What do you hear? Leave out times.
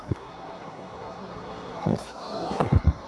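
Traffic noise from a dual carriageway, swelling as a Scania lorry with an empty timber trailer comes up and passes close by.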